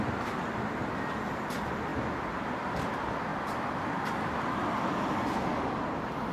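Road traffic: a steady wash of passing vehicles, a little louder around four and a half seconds in.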